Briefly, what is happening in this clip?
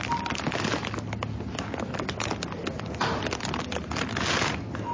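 Crinkling and rustling of something being handled, in irregular bursts that come and go.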